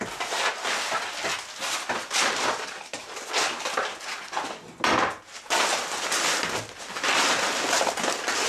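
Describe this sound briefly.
An old black covering layer being peeled and torn up off pine floorboards by hand: crackling, tearing and scraping in long stretches with brief pauses between pulls.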